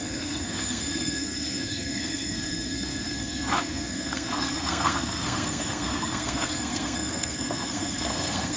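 Steady low rumbling background noise, with a couple of faint soft sounds about three and a half and five seconds in.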